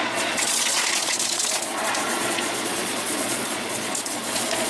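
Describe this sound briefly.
Aerosol spray-paint can being shaken, the mixing ball rattling inside it, alternating with the hiss of spraying. The rattle comes in many quick clicks.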